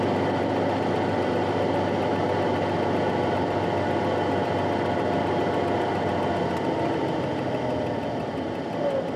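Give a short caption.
A 1969 Fiat 500's air-cooled two-cylinder engine running while the car is driven, heard from inside the cabin.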